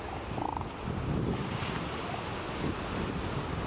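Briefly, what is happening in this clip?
Northern elephant seals in a packed beach colony giving scattered short calls and low grunts, over steady surf and wind noise.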